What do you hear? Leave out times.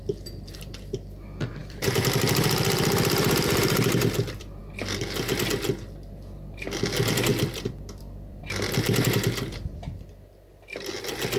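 Vintage black sewing machine stitching a seam through layered craft felt, run in bursts.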